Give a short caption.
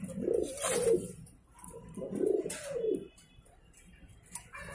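Magpie Pouter pigeons cooing.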